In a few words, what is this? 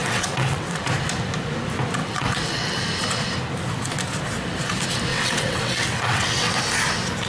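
pry tool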